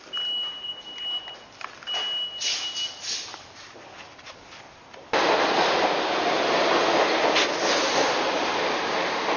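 A New York City subway train running along the platform: a loud, steady rush of wheels and rattling that starts suddenly about four and a half seconds in. Before it, the station is quieter, with two high steady tones of about a second each.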